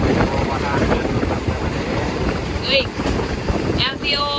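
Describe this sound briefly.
Wind rushing over the microphone with the rumble and clatter of a passenger train's wheels on the rails, heard from an open window of the moving coach.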